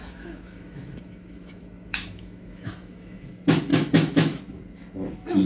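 Drum kit in the pause between songs: a steady low amplifier hum, an isolated click, then a quick run of about five sharp drum hits a little past the middle.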